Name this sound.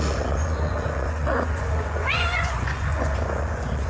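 kitten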